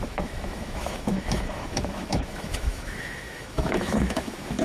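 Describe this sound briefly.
Jumper cable clamps being worked onto a boat's starting-battery terminals after a bad connection: a scattering of faint metallic clicks, scrapes and knocks.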